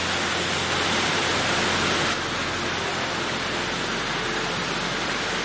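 Peavey Plaza fountain's water falling and splashing in a steady rush, easing slightly about two seconds in.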